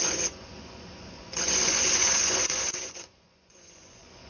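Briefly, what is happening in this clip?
High-speed glass-engraving drill running in three short bursts with sharp starts and stops, giving a high-pitched hissing whine; the third burst is the longest and loudest.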